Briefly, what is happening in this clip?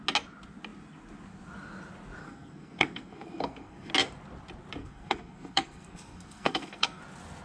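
Light metal clicks and taps, a dozen or more at irregular intervals, as an L-shaped key and the stator's mounting screws knock against the stator and engine case of a Yamaha WR400F while the screws are located and started by hand.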